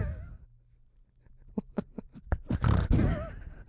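Men laughing into microphones: a short laugh, a near-quiet pause of about a second, then a run of short, stuttering breaths building into a louder laugh near the three-second mark.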